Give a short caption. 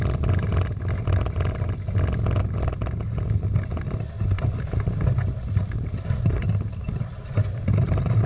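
Water rushing and slapping against the hulls of a Prindle 16 sailing catamaran under way, under a low, deep rumble of wind on the camera.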